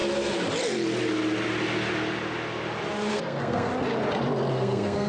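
Sauber Mercedes C11's twin-turbo Mercedes M119 V8 racing past at speed, its engine note rising and falling in pitch as it passes. About halfway through there is an abrupt jump in the sound, where the recording is cut to another pass.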